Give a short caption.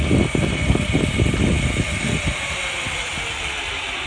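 Greyhound track's mechanical lure running along its rail.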